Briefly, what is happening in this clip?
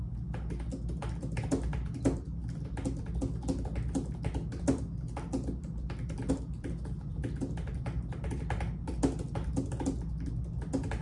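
Typing on a computer keyboard: irregular runs of keystrokes with short pauses between them, over a low steady hum.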